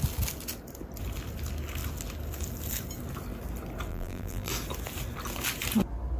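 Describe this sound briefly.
Someone biting into and chewing a sandwich wrapped in cling film, with faint crackly crunches and crinkles.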